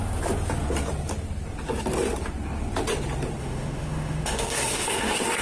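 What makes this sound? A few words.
pouring water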